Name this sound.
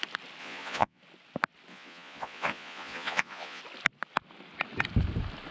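rain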